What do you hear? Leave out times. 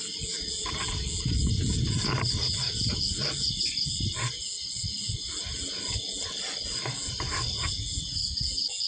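Night insects, crickets among them, chirping steadily in fast pulsing trills.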